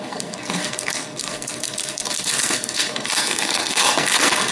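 Foil wrapper of a Topps Finest baseball card pack crinkling and tearing as it is ripped open by hand. The crackling grows denser and louder through the second half.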